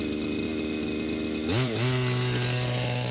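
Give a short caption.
HSP Warrior RC monster truck's 30cc petrol two-stroke engine running as the truck is driven. The pitch wavers rapidly up and down as the throttle is worked.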